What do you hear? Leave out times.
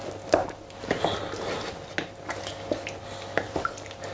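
A wooden spoon stirring a chunky chicken and potato curry in a stainless steel pot: wet squelching and sloshing, with scattered knocks of the spoon against the pot, over a steady low hum.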